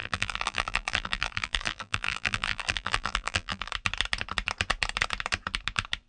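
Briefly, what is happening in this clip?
Fast continuous typing on a modded Redragon K617 60% mechanical keyboard with KBDcraft S² Engine linear switches and Cherry-profile Denim doubleshot ABS keycaps: a dense run of keystrokes with only a few very short pauses.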